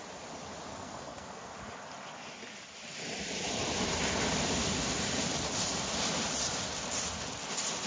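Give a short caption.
Surf breaking on a shingle beach.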